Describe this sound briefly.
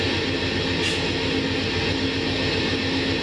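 Amtrak diesel locomotive standing still with its engine idling: a steady low drone with a constant hum that does not change.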